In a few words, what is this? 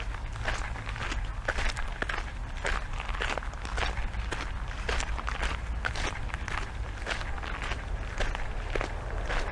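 footsteps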